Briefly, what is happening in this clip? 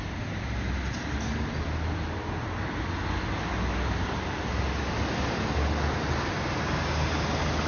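Steady road traffic noise: a continuous low rumble with no break.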